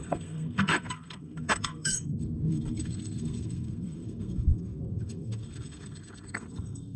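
A few light clicks and knocks as a gloved hand works the oil filter loose on a Yamaha R1 engine, bunched between about a half and two seconds in, over a faint steady low hum.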